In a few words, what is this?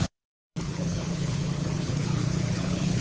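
background rumble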